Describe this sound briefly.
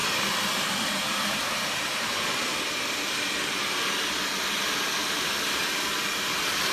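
First-generation Xiaomi Mi robot vacuum cleaner running up close on a wooden floor: the steady hiss of its suction fan with a faint low hum, even in level throughout.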